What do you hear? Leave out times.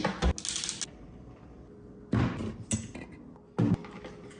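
Kitchen food-prep sounds: a series of separate sharp knocks and clicks on a counter.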